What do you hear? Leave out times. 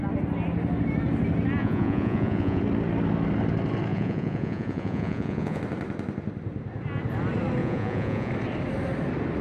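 Loud, steady drone of heavy military engines running, with crowd voices mixed in.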